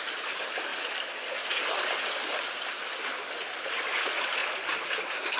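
Seawater washing and trickling in the gaps between concrete tetrapods, a steady hiss of moving water, with a few faint clicks near the end.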